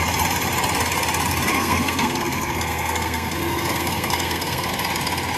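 Kubota DC105X rice combine harvester working, its diesel engine and cutting and threshing machinery making a loud, steady drone with a deep hum underneath.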